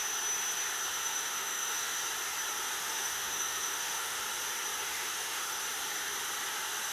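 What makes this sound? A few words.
leaf blower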